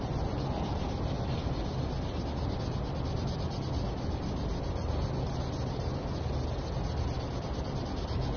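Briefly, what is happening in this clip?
Lead paint test swab rubbed back and forth on sanded paint and body filler of a car's steel body panel: a faint, steady scratchy rubbing.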